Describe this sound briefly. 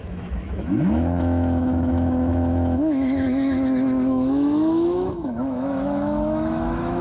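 Lamborghini Aventador SVJ's V12 racing from a standing start.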